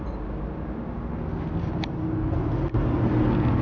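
Road traffic noise from the street, a steady rumble that gets louder about three seconds in, with a brief high squeak about two seconds in.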